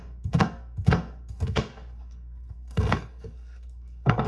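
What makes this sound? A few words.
knife chopping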